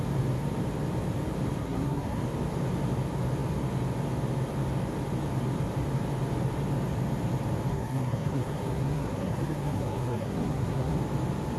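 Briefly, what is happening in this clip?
Powder-coating booth in steady operation while the electrostatic spray gun puts powder onto a steel bumper: a continuous low drone with a hiss of rushing air, unchanging throughout.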